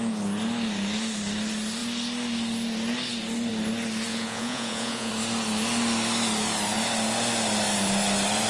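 Pro stock pulling tractor's turbocharged diesel engine running flat out under heavy load as it drags the weight sled, a steady deep drone with a high whine over it. It drops off sharply at the very end as the pull stops.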